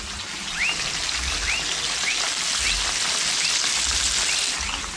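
Flour-dredged bangamary fish sizzling in a pan of hot frying oil as pieces are laid in. The sizzle swells about half a second in and eases off near the end. A high chirp repeats about twice a second in the background.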